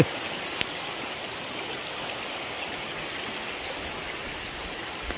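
Steady rushing of a river: an even hiss of running water with no change in level.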